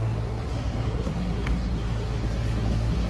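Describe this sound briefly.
Street traffic: a motor vehicle's engine running with a steady low hum that grows slowly louder.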